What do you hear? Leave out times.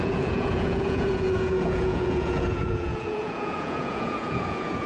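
Nankai electric train braking into a station.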